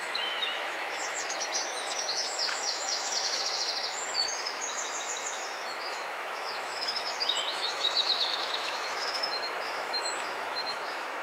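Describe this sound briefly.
Small woodland songbirds singing and calling.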